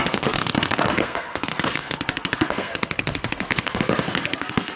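Paintball markers firing fast strings of shots, many sharp pops a second, overlapping without a break.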